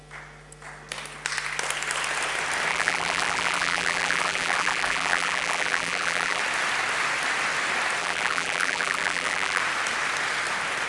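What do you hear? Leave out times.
Audience applause.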